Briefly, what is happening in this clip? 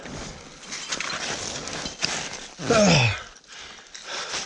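Ice axes being planted into snow and frozen turf, with crampons kicking and scraping on snow and rock: irregular dull knocks and scuffs.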